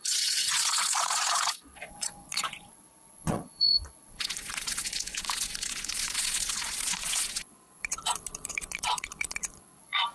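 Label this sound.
knife cutting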